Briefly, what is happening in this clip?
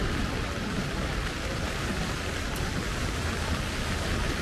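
Heavy rain falling steadily, a constant hiss.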